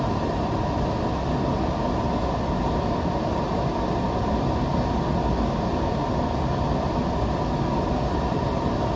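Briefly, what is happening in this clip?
Steady mechanical drone of workshop machinery: an even hum with a faint steady whine.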